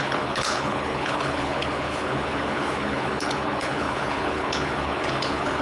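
Irregular sharp metallic clicks and taps from a hand tool and small parts being handled in a car's engine bay, the loudest under a second in, over a steady background hum.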